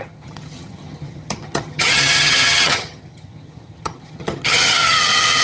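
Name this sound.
power tool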